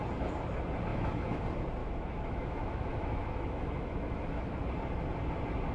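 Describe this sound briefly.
Seibu 2000 series electric train running, heard from inside the passenger car: a steady rumble of wheels and running gear.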